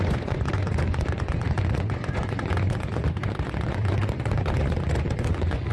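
Fireworks display: many aerial shells bursting in a dense, overlapping barrage, several reports a second with no pause, over a steady low rumble.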